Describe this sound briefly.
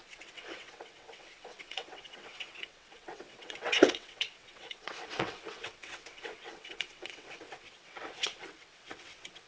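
Vacuum cleaner switched off.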